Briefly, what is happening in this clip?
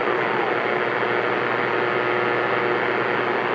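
CB radio speaker hissing with steady static and band noise between transmissions, with a few faint steady whistling tones on the channel.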